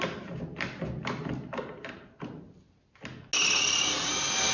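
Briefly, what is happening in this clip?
Electric drill boring a hole into the edge of a plywood board through a drill-guide jig.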